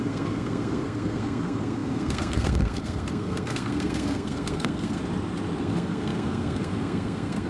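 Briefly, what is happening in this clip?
Steady jet engine and airflow noise inside the cabin of a Boeing 757-300, with a faint engine tone that dips slightly in pitch and comes back.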